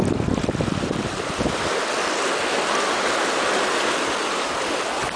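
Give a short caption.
Small sea waves lapping and washing in shallow water along a rocky shore, with wind buffeting the microphone in gusts that come and go.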